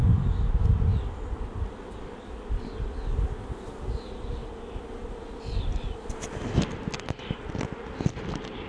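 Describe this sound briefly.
Honeybees buzzing steadily around the open hives, a constant drone.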